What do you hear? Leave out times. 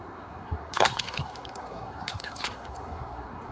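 Shallow water splashing as a hand lowers a small caught fish into it and lets it go. There are a few short splashes and sloshes.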